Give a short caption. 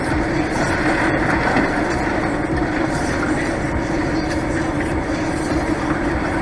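Steady running noise heard inside a truck cab: an even drone of engine and road noise with a constant low hum, no changes or distinct events.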